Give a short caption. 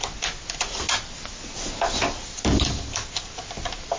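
Irregular small clicks and knocks of metal and plastic parts being handled and pressed into the plastic housing of a Makita DUC356 cordless chainsaw as the chain-brake connecting plate and its spring are fitted.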